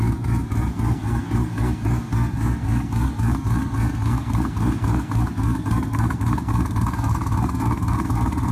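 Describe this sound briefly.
C6 Corvette V8 idling through Kooks long-tube headers and a Billy Boat Bullet exhaust out of quad tips. The idle holds steady, with a regular pulsing lope from the custom Comp Cams camshaft.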